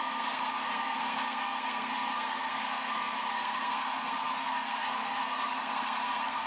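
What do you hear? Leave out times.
CNC band saw cutting through a metal H-beam under coolant spray: a steady machine whine with a constant hum underneath.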